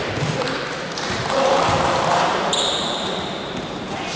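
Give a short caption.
Indoor basketball game: a ball bouncing on a hardwood court, sneakers squeaking in short high chirps, and players' indistinct shouts, all echoing in a large gym hall.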